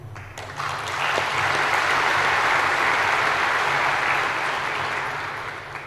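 Audience applauding. It swells over the first second or so, holds steady, then dies away near the end.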